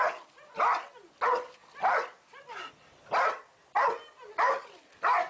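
A large black dog barking steadily, about one and a half sharp barks a second, around nine in all.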